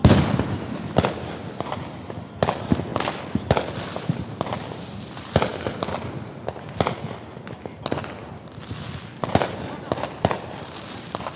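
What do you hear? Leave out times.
Fireworks going off: a continual run of irregular bangs and pops.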